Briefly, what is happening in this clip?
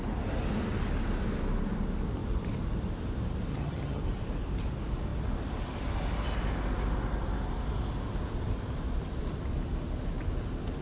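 Street traffic noise, a steady rumble that swells as vehicles pass.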